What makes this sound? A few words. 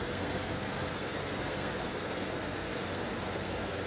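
wind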